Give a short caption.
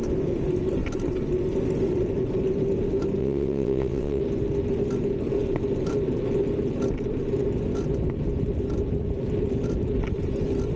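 Bicycle riding along.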